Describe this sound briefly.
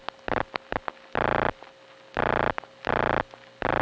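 1970s analog long-distance telephone line audio.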